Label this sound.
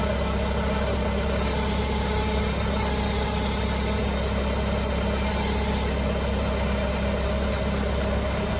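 vehicle engine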